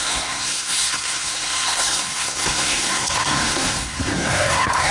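Rustling and handling noise inside a nylon tent as the phone is moved about, with soft scattered clicks, and a brief pitched sound near the end.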